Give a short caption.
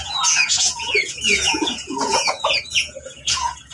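Backyard pigeons and chickens: hens clucking and wings flapping amid many short, high bird chirps.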